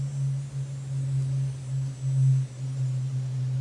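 A steady low hum that swells and fades a little in level, with no other distinct sound.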